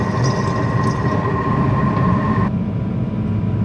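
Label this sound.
milling machine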